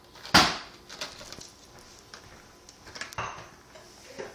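A plastic blister-packed toy being handled by a baby on a tile floor: irregular slaps, knocks and crinkles of the plastic pack against the tiles. The loudest slap comes about half a second in and another strong one about three and a half seconds in.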